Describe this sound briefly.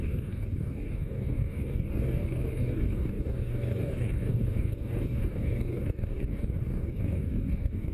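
Kawasaki Versys motorcycle running at a steady, low road speed, heard from a camera mounted on the bike. The engine and the road and wind rumble stay even throughout.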